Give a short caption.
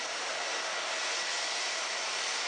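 Airbus A320 jet engines running at taxi power.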